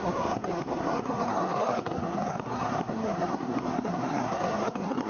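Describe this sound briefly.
Aerial fireworks shells bursting in quick succession during a display: a steady, loud din of many sharp cracks and booms overlapping one another.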